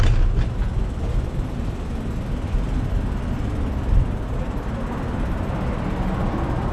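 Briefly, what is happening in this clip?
Wind noise on the microphone and tyre and road noise from a moving bicycle.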